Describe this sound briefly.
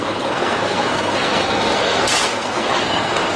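Pneumatic chips-pouch packing machine running with a steady mechanical clatter.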